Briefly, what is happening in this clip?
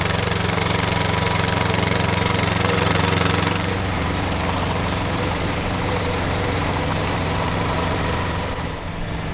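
Engine of a Dando Terrier 2002 tracked drive-sampling drilling rig running steadily as the rig is driven.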